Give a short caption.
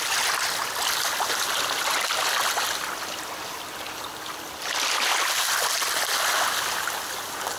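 Small waves lapping at the river bank.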